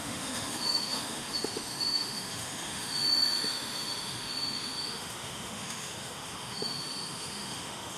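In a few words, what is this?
RC excavator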